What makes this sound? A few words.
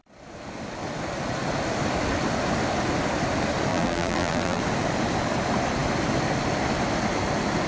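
stream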